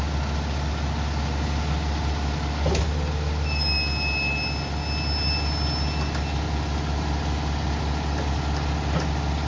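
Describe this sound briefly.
Mini crawler excavator's diesel engine running steadily under load while its hydraulics work the boom and blade to lower it off a dump truck bed.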